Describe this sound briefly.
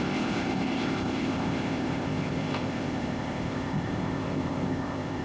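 Metronom double-deck passenger train rolling past and pulling away.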